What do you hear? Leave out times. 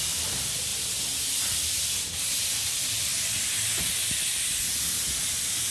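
Steady hissing background noise of a large factory floor, with a few faint knocks.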